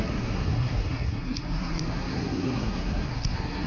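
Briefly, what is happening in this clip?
Whitewater rushing and wind buffeting an action camera's microphone at the water surface.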